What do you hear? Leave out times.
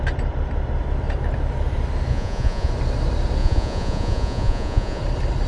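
Heavy diesel truck engine idling steadily, with a few light clicks and knocks.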